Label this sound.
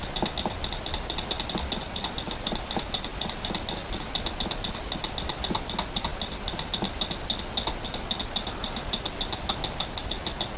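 computer clicking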